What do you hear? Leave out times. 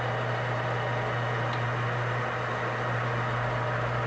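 Metal lathe running under power feed on a thread-chasing pass, its single-point threading tool riding in the threads of an aluminium part: a steady motor hum under a broad mechanical whir.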